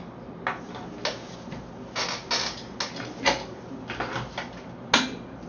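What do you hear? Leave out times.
Handling noise on a headset microphone: a string of short clicks, knocks and rustles as hands rub the face near the mic and the wearer gets up from the desk.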